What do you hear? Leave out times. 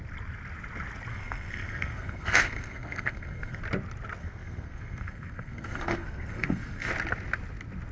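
Wet clumps of cottonii seaweed being hauled out of the sea and piled into a small boat: water splashing and dripping, with a few sharper slaps and knocks, over a steady hiss of wind and water.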